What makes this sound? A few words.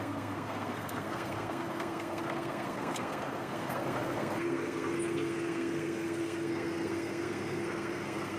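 excavator engine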